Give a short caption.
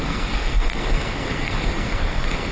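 Hand digging down into wet beach sand after a razor clam: faint wet scrapes and a few short clicks over a low rumble of wind on the microphone.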